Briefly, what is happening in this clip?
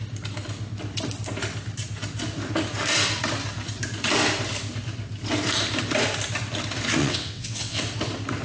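Scattered clicks, taps and creaks of a flatscreen TV's plastic and metal panel parts being handled and pried at while its circuit board is freed, with a few sharper knocks, over a steady low hum.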